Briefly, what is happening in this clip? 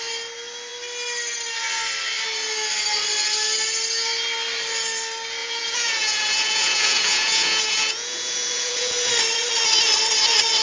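High-speed rotary tool with a small abrasive cut-off disc grinding the rusted heads of seized slotted bolts flat, throwing sparks.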